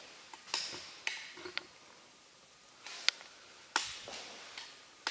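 Footsteps on a tiled floor: irregular light taps and clicks, about a dozen, with a louder one a little before the middle and another just past it.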